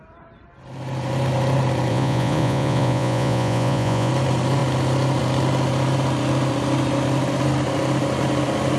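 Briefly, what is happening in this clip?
Aprilia RS-GP MotoGP bike's V4 engine running at a steady idle while the bike stands on its paddock stands.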